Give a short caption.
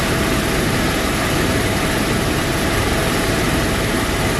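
Helicopter in flight heard from inside the cabin: a steady, loud drone of rotor and engine with a faint constant whine on top.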